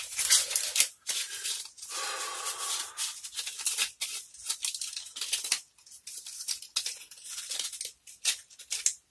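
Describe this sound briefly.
Sandpaper worked by hand over dried body-filler patches and the painted body of a Squier electric guitar.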